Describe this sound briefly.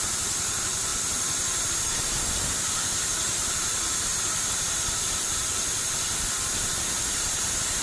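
Sawmill band saw running steadily while ripping white teak (gmelina) timber: a loud, constant high whine over hiss from the blade and machine.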